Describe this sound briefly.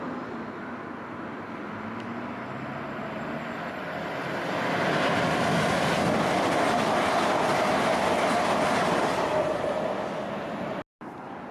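Two coupled Class 387 Electrostar electric multiple units running fast through the station.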